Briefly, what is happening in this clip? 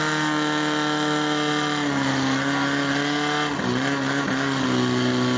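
Portable fire pump's engine running hard with a steady pitched drone.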